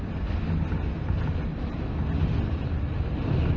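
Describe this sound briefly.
New York City subway J train running, heard from inside the car: a loud, steady low rumble of wheels on rail with a few faint clicks.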